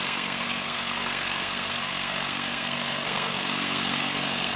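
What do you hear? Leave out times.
Air Tractor AT-502's Pratt & Whitney PT6A turboprop starting up: a whine rising in pitch as the turbine spools up.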